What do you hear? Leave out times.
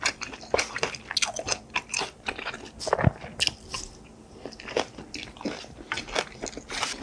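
Close-miked chewing and crunching of mouthfuls of bibimbap and kimchi.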